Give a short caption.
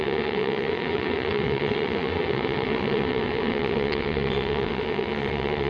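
A paintbrush scrubbing wet Yamaha Mio CVT parts (pulley, roller sleeve, clutch springs) in a tray, over a steady mechanical hum.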